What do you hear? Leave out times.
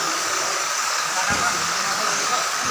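Steady rushing background noise of an indoor futsal hall, with faint distant voices of players and spectators.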